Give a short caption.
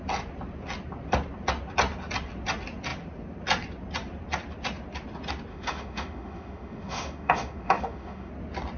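Chef's knife chopping frozen lemongrass on a wooden cutting board.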